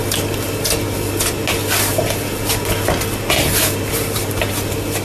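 Hands kneading crumbly, buttery poğaça dough in a plastic bowl: soft squishing and rustling with scattered small taps against the bowl as the flour is worked in. A steady low hum runs underneath.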